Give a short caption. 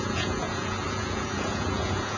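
Homemade gas-turbine jet engine running steadily: an even rushing hiss of air and exhaust over a low hum.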